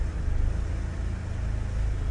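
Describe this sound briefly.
Mahindra XUV500's engine idling with a steady low rumble, heard from outside the car.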